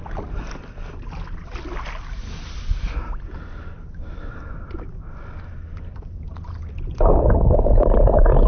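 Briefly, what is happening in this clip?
Seawater sloshing and gurgling around a camera held at the surface beside a kayak.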